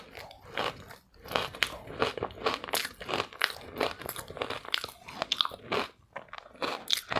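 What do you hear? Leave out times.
Close-miked crunching and chewing of ice coated in green powder, with repeated crisp bites and crackling chews and a couple of short pauses between mouthfuls.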